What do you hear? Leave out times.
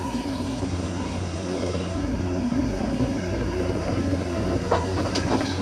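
Volvo EC210 excavator's diesel engine running steadily under load while it loads rock into the steel body of a Bell B20 articulated dump truck. Two spells of rocks clattering and scraping.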